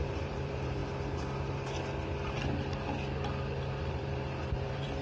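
A steady low hum with faint scraping and light ticks as sugar is tipped from a bowl into a steel pot of milk and stirred with a spoon. A single sharp click comes near the end.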